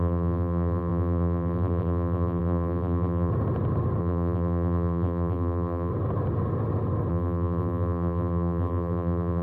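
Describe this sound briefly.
Cruiser motorcycle's engine running steadily while the bike is ridden along a road, an even, unbroken hum with little change in pitch.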